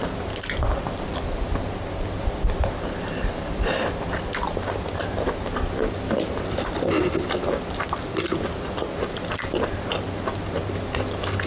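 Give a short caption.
Close-miked chewing of a mouthful of rice and side dishes eaten by hand, with many short, sharp, wet mouth clicks scattered irregularly.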